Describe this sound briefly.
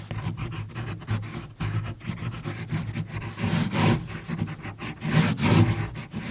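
Pencil writing quickly on paper, as in shorthand: a faint, continuous scratching made of many short strokes.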